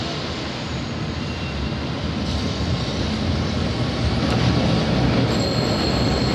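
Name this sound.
tram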